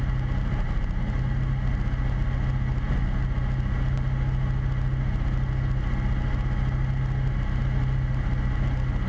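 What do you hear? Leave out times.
Autocross race car engine, heard from inside the stripped cabin.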